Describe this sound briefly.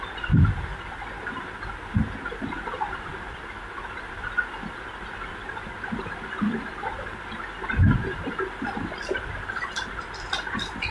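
Handling sounds of small gold balls being set by hand onto a glued paper earring base.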